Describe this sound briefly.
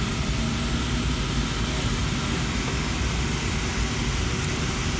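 Boeing 757-200 taxiing, heard from inside the passenger cabin: a steady low rumble of the engines and rolling on the taxiway, with a faint hum.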